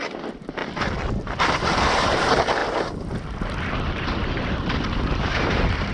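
Wind rushing over an action camera's microphone during a fast ski descent through deep powder, with the hiss of the skis in the snow. The low rumble comes in about a second in and stays loud.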